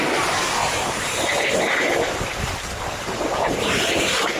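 Small sea waves breaking and washing through shallow water, with surges about two and four seconds in and some wind on the phone's microphone.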